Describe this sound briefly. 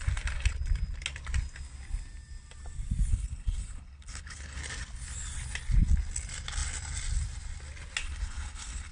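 Radio-controlled D6T bulldozer model on 3D-printed plastic tracks pushing into a pile of gravel: loose stones crunching and rattling under the blade and tracks, with many small clicks.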